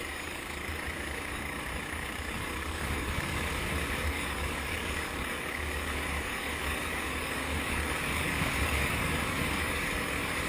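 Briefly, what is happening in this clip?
Four-stroke kart engine at racing speed, heard from on board, its note rising and falling with the throttle, with wind noise rushing over the camera.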